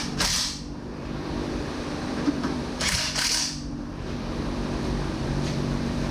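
Cordless drill driving bolts to fasten a small engine down to its stand: two short bursts, each of two quick runs, about three seconds apart, over a steady background hum.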